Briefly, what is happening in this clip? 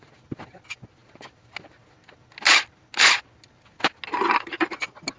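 Metal tools and parts knocking and scraping on an opened engine block: light clicks and scrapes.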